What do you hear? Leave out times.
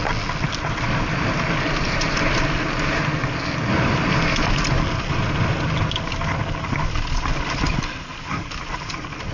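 Mountain bike riding a dirt trail: a steady rush of tyre and wind noise that swells and fades, broken by frequent sharp clicks and rattles from the bike over bumps.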